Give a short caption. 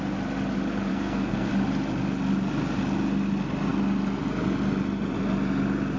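Motorboat engine running steadily at speed, a constant drone, with wind rushing over the microphone.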